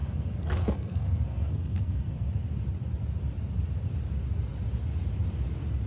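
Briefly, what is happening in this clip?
Steady low rumble of a diesel-hauled freight train still far off down the line, mixed with wind on the microphone.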